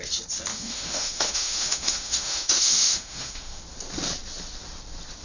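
Rustling and shuffling as a person sits down in a padded office chair, with a short burst of hiss about two and a half seconds in.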